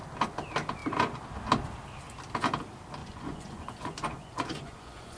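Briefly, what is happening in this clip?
Irregular light clicks, taps and rattles of a hand and tool working behind a truck's bare metal dash and loose wiring, loosening the fuse block.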